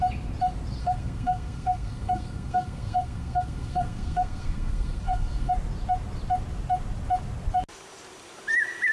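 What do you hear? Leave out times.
Three different birds calling in turn.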